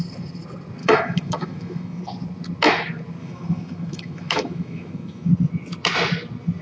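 Pencil strokes scratching across a sheet of paper as drawing lines are gone over more firmly: about four separate short strokes, roughly one every second and a half, the last one a little longer.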